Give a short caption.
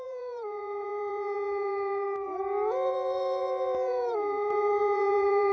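Long, drawn-out canine howls fading in, each held note stepping down in pitch.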